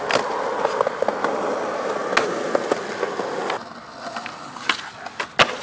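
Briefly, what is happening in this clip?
Skateboard wheels rolling over concrete, with sharp pops and clacks of tricks and landings at intervals.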